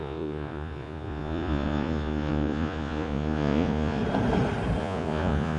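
Twin rear-engined regional jet climbing out after takeoff, its engine noise a steady rush that grows louder over the few seconds.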